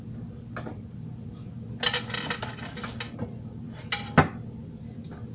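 Scattered light clinks and taps of kitchenware being handled, with a small cluster about one and a half seconds in and one sharper knock about four seconds in.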